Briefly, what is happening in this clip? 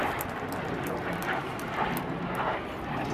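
Steady jet-engine noise from the Red Arrows' BAE Hawk display jets flying a smoke-trailing pass.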